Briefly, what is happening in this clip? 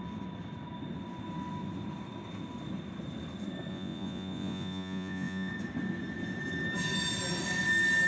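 Freight train cars rolling past.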